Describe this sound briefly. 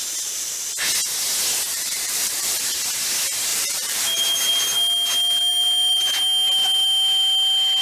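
Compressed air hissing out of the opened drain valves on a truck air brake system's primary and secondary reservoirs as the system pressure bleeds down.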